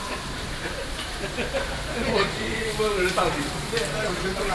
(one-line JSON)
{"title": "東勇黃昏市場, Bade Dist., Taoyuan City - dusk market", "date": "2017-08-01 17:58:00", "description": "dusk market, Cicada sound, Traffic sound", "latitude": "24.96", "longitude": "121.31", "altitude": "118", "timezone": "Asia/Taipei"}